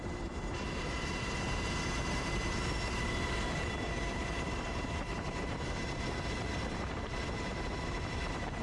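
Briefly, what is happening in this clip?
UH-60 Black Hawk helicopter in flight, heard from inside the cabin with the side door open: the steady, loud rumble of the rotors and twin turboshaft engines, with a constant high whine over it.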